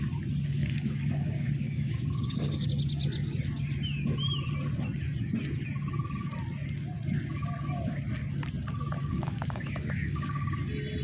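Countryside ambience: an animal call, a short clear note repeated about once every second, over scattered bird chirps, a brief trill and a steady low hum.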